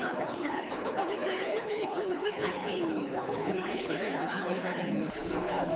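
Many people talking at once: overlapping chatter with no single voice standing out.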